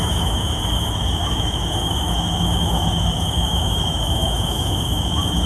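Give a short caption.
Cicadas singing in a continuous high-pitched drone that holds steady without a break, over a faint low hiss.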